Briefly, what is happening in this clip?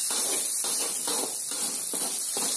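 Sliced lime leaves, pandan, lemongrass and turmeric leaves sizzling in hot spice paste in a metal wok while they are stir-fried, a metal spatula scraping and knocking against the pan in repeated uneven strokes.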